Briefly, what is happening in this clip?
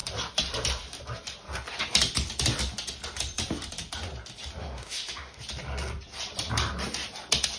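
Two chocolate Labradors playing tug of war on a hard floor.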